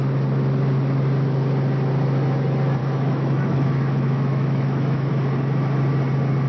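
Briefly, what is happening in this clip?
Helicopter in flight heard from on board.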